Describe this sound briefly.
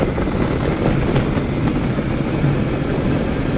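Wind rumbling on the microphone of a moving e-bike, mixed with its studded fat tires rolling over packed snow.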